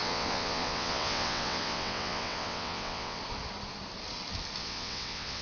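Steady road traffic noise from cars passing on a street, a hiss of tyres and engines with no single event standing out.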